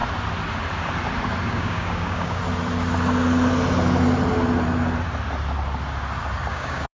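Road traffic passing on a highway: cars and a tractor-trailer going by close, with tyre and engine noise that swells as the truck passes about three and a half seconds in. The sound cuts off abruptly near the end.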